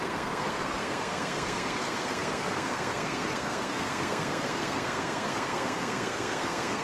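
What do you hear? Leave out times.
River water rushing over rocks in shallow rapids: a steady, loud rush of white water.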